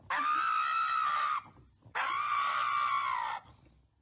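Pug screaming during a nail trim: two long, high cries of over a second each, slightly arched in pitch, with a short gap between them.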